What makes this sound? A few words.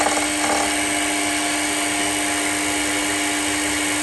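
milling machine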